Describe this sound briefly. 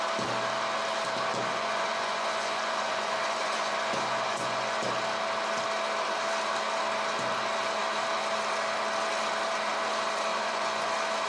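Electric hot-air popcorn machine running: its fan blows steadily with a constant whine, and scattered sharp pops come from kernels popping and corn being blown out of the chute.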